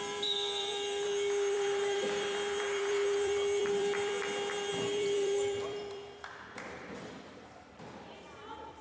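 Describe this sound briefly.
Basketball game sounds in an echoing sports hall: a ball bouncing on the court, shoes squeaking and players' shouts.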